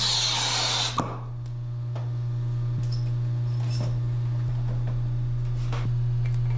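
A hiss of escaping gas for about a second and a half, ending in a sharp click, over a steady low machine hum. Then light metallic tool clicks as a refrigeration compressor is unbolted and lifted out of its condensing unit.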